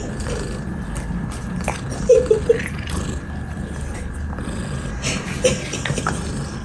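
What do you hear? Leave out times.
Cats purring steadily after eating treats, with faint scattered clicks of lip-licking.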